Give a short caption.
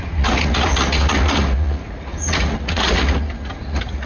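Background ambience.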